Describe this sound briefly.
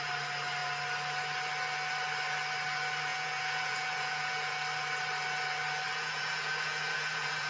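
Supermicro 1U server's cooling fans ramping up under a full-CPU Prime95 stress test.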